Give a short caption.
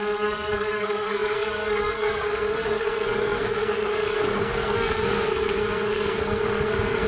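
FPV250 mini quadcopter's brushless motors and propellers whining in flight, heard close up through the onboard camera's microphone. The pitch is steady but wavers up and down a little as the quad manoeuvres, over a low, uneven buffeting on the microphone.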